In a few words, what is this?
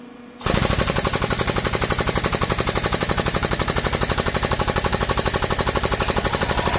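air hydraulic jack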